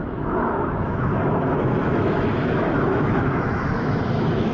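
Jet airliner passing close on its landing approach: a loud, steady engine rush that swells over the first three seconds and begins to fade near the end.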